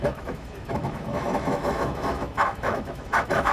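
A coin scraping the scratch-off coating from a lottery ticket in quick, repeated strokes.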